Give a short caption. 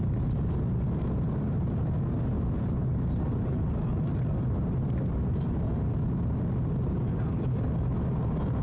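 Airbus A330's jet engines and airflow heard from inside the passenger cabin during the takeoff roll, liftoff and initial climb: a loud, steady low rumble with a rushing noise over it.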